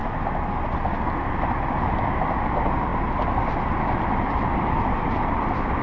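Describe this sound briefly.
Steady rushing noise of wind and water around a small open fishing boat, with a few faint ticks.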